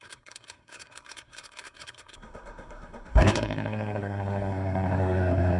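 Rapid, irregular clicking for the first couple of seconds. Then, about three and a half seconds in, an engine starts with a loud burst and runs steadily at a fast idle. It cuts off abruptly near the end.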